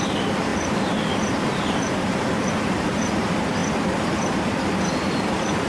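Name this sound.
insect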